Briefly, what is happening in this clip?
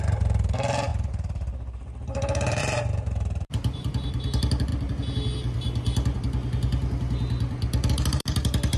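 Royal Enfield Bullet 350's single-cylinder engine running through an aftermarket C-bend exhaust pipe, a steady loud thump that rises in pitch as the bike is revved and ridden off. Vehicle horns sound briefly over it.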